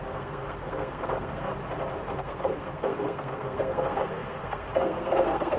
Soundscapes > Nature
Rain outside the window
the sound of rain and thunder outside the window #02:20 thunder
rain, raindrops, raining, thunder